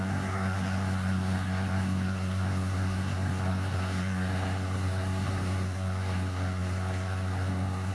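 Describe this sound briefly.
Komatsu D53P crawler bulldozer's diesel engine running with a steady low drone.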